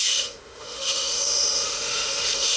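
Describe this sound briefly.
Small high-speed rotary drill cutting into acrylic: a steady motor whine under a gritty grinding hiss.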